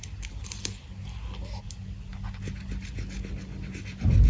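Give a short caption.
Paper handling: a sticker sheet and scrapbook page rustling and scratching as stickers are peeled off and pressed down.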